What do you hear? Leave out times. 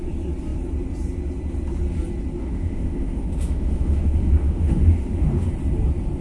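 Running noise inside a Stadler Citylink tram-train in motion: a low rumble from the running gear and motors that swells louder a few times, with a few light knocks.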